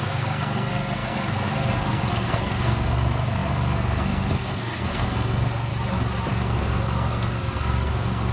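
Go-kart engines running steadily on the track, heard from a kart's seat: an even engine drone with little change in pitch.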